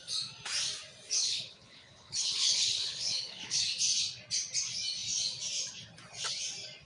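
Birds singing in repeated bursts of high-pitched chatter.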